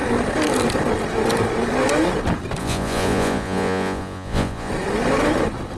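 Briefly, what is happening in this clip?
Arrma Mojave 6S RC truck's brushless electric motor and drivetrain whining, pitch rising and falling with the throttle, over the noise of the tyres on the ground.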